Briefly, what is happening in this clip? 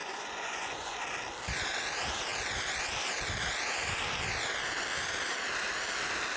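Handheld butane torch flame hissing steadily as it scorches cedar fence-board wood. The hiss sweeps up and down in tone as the torch moves.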